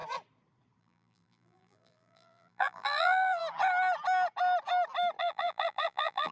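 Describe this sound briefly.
Ayam Ketawa (laughing rooster) crowing in its typical laughing style.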